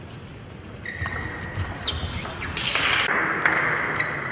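Table tennis serve and rally: the plastic ball ticking off the paddles and table in a quick, irregular series of sharp clicks.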